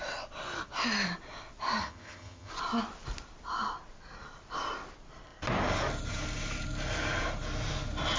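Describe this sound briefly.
A person gasping and breathing raggedly in short breaths, a few of them voiced like whimpers.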